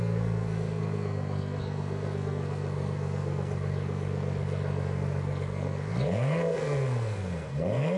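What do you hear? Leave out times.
BMW E92 335i turbocharged 3.0-litre straight-six, breathing through an Eisenmann rear exhaust section.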